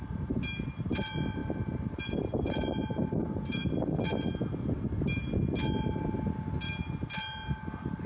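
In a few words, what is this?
crossing bell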